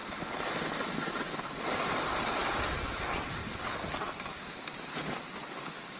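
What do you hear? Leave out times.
Skis hissing and scraping over snow during a run through the trees, with wind buffeting the microphone.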